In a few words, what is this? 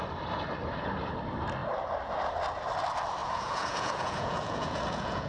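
jet aircraft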